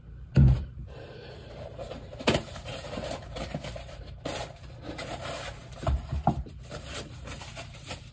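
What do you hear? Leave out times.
Close-up handling sounds. A few sharp taps come first.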